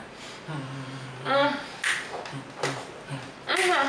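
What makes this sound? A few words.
human voice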